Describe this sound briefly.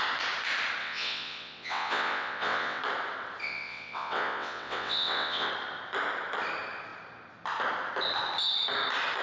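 Table tennis ball being struck back and forth, sharp clicks off the rackets and the table in quick succession. The hits come in rallies separated by brief pauses between points.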